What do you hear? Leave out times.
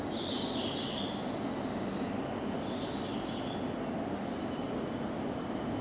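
JR East 701-series electric trains at a platform, one pulling slowly away: a steady low running hum with a faint thin whine above it. A few short high chirps come over it.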